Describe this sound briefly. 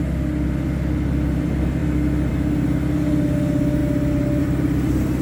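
Hydraulic excavator's diesel engine running steadily under work, a continuous low drone with a strong steady hum.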